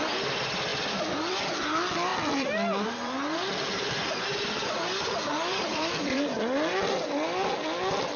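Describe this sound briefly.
Race car engines at full throttle through a hairpin.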